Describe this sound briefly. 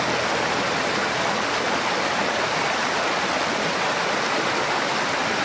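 Mountain stream rushing steadily over rocks and shallow riffles.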